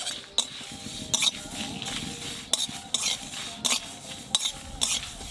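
A spatula stirring dried red chillies and whole fennel, cumin and fenugreek seeds around an aluminium kadai as they dry-roast, the seeds rattling and scraping against the pan in repeated strokes about every half-second to second.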